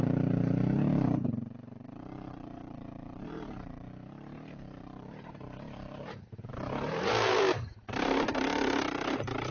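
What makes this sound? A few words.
dirt bike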